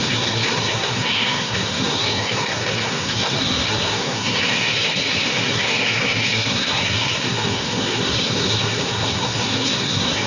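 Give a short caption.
Steady rush of water at a waterhole.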